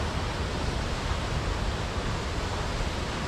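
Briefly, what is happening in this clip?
Waterfall: falling water in a steady, even rush.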